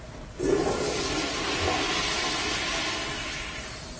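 A toilet flushing: a sudden rush of water about half a second in that slowly dies away.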